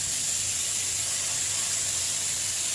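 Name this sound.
steam cleaner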